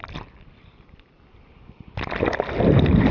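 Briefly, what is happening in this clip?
Ocean surf breaking over and around a waterproof action camera at water level.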